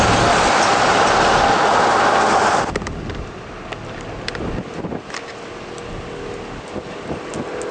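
Loud, steady rushing noise of storm wind and a passing vehicle for about three seconds. Then a sudden cut to quieter gusting wind with scattered light ticks.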